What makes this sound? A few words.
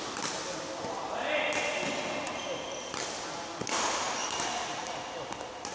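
badminton racket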